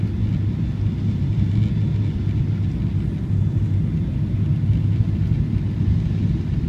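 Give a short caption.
Steady low rumble of a Boeing 777-300's engines and airflow heard inside the passenger cabin while the airliner descends on approach.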